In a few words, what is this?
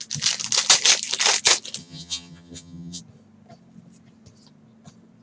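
card pack wrapper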